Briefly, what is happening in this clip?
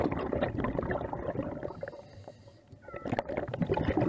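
Diver breathing underwater through a scuba regulator.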